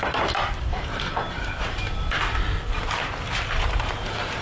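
Gloved hands pulling apart a smoked turkey on a metal tray: soft tearing of meat and skin with a handful of sharp clicks and knocks against the tray, over a low steady rumble.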